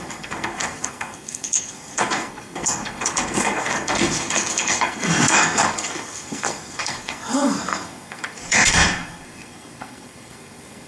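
A door being worked by hand: a series of small clicks and rattles from its knob and deadbolt as it is unlocked and opened, then the door shutting with one loud bang about eight seconds in.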